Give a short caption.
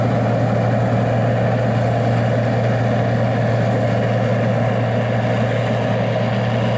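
Gleaner R60 combine's diesel engine running at a steady, unchanging speed, with a constant low hum under it.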